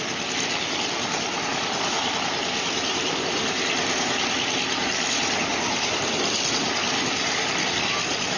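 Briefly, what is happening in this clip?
Radial piston aircraft engines running steadily.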